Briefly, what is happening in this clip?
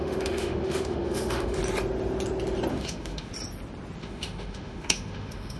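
Light clicks and metallic clinking of a dog harness's clasps and metal tag being handled and fastened on a puppy.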